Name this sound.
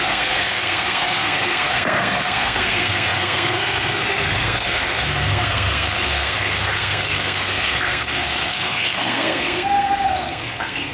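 frying food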